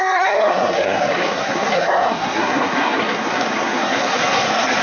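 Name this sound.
diesel locomotive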